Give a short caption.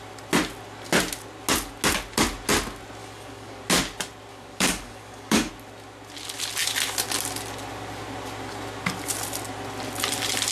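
Vacuum cleaner motor running steadily.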